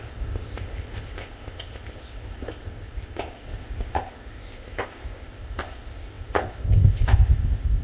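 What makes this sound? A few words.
footsteps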